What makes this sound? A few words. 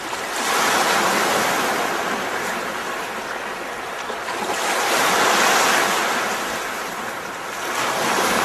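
ocean waves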